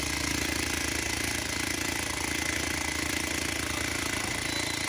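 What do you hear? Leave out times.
Electric demolition hammer driving a copper earth rod into the ground, hammering steadily and rapidly.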